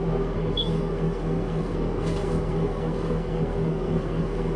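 Steady low mechanical hum with a faint, brief high chirp about a second in.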